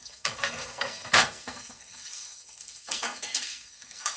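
Spatula scraping and knocking against a frying pan as fried rice with eggs is stirred, over a steady sizzle. The strokes come in two bouts, the loudest knock about one and a half seconds in, another run of scrapes about three seconds in.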